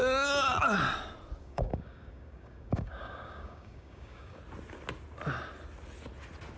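A man's long, breathy voiced sigh, about a second long and falling in pitch at the end, followed by a sharp knock a little later and a lighter tap about a second after that.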